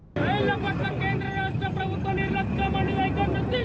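Protesters shouting slogans in high, strained voices over steady road-traffic noise. The sound cuts in about a third of a second in.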